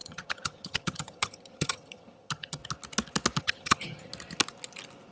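Typing on a computer keyboard: quick, irregular keystroke clicks with a short pause about two seconds in.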